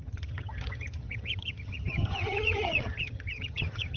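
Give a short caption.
Ducklings peeping in fast runs of short, high chirps, with a few lower calls mixed in and some low rumbling noise at times.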